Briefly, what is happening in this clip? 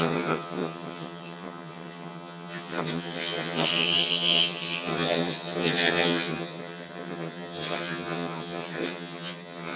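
Creek water rushing and sloshing around a wader.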